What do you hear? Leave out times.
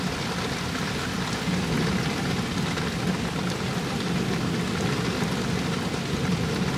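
Rain falling steadily in a thunderstorm, with low thunder rumbling through it.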